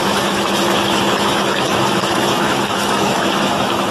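Egg curry gravy simmering faintly in a steel kadai, a steady low bubbling and sizzle with scattered small pops.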